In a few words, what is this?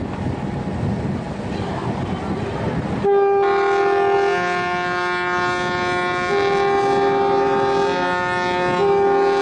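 ship horn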